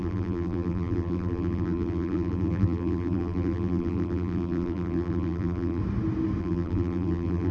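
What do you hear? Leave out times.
Steady cabin noise inside an Airbus A220-100 airliner: its Pratt & Whitney PW1500G geared turbofans running, a constant rumble with a steady hum.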